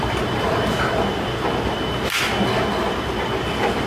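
Golf iron striking a ball: one sharp, loud crack a little over two seconds in, over a steady background hiss with a faint high whine.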